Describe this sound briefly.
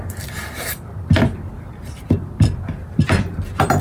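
Chef's knife chopping zucchini on a wooden cutting board: sharp knocks of the blade through the vegetable onto the board.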